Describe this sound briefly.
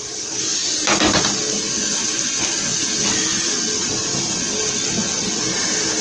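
Meat tagine simmering on the stove, a steady low bubbling of the broth.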